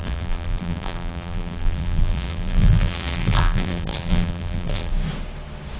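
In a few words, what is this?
computer mouse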